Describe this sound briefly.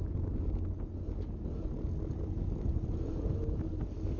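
Wind buffeting the microphone of an action camera on a road racing bicycle at speed.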